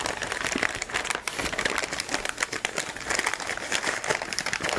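Packing material crinkling and rustling as hands dig through a shipping box and pull out an item, with a continuous run of small crackles.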